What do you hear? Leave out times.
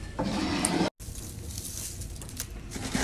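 Hands mixing a minced-meat, onion and rice filling in an enamel basin, with scattered clinks of dishes and utensils.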